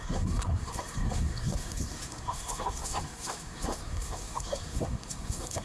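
Chickens clucking in many short, separate calls.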